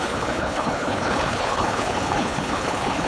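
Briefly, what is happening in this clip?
Small handheld gas torch burning with a steady hiss as its flame heats a copper pipe elbow joint for soldering.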